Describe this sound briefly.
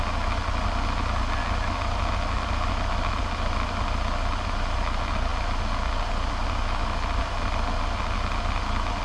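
Cabin noise of a Cessna 208B Grand Caravan in flight, heard from the cockpit: the PT6A turboprop engine and propeller drone steadily, with several steady tones over a deep rumble.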